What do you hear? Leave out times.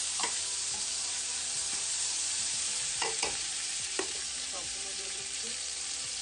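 Basmati rice frying in oil with browned onions in a large pot, sizzling steadily while a spoon stirs it, with scattered scrapes and knocks of the spoon against the pot. This is the rice being toasted before water is added for pulao.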